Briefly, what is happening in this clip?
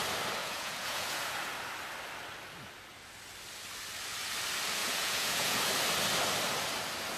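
Sea waves surging in and washing up the shore.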